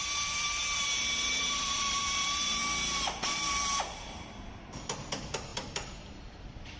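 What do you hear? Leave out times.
Handheld pneumatic tool cutting into the steel B-pillar and roof joint of a car body shell while the damaged pillar is being cut out.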